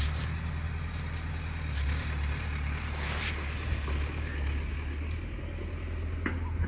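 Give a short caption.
A steady low motor rumble runs throughout.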